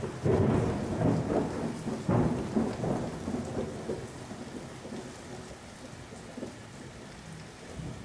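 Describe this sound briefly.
Thunderstorm: steady rain with rolls of thunder.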